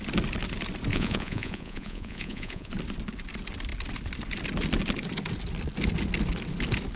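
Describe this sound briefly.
Bicycle and Burley Solo trailer riding over a rough, bumpy gravel and grass path: tyres crunching and the trailer frame and hitch clattering with constant small jolts.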